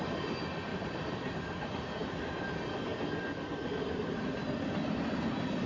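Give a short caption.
Freight train's tank cars and covered hopper cars rolling past close by: a steady, loud noise of steel wheels running on the rails, with a thin high squeal of wheels held over it.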